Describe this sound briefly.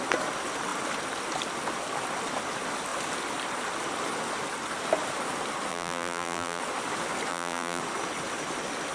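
A small rocky river running steadily in a continuous rush of flowing water. A few short sharp clicks and taps stand out above it now and then.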